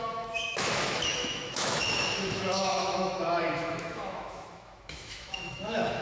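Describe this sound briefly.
Badminton rally in a large echoing hall.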